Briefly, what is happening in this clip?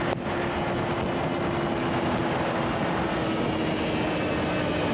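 Yamaha R1 sport bike's inline-four engine running under way.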